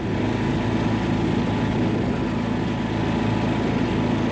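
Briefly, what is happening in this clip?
A John Deere riding lawn tractor's engine runs steadily while the tractor drives along.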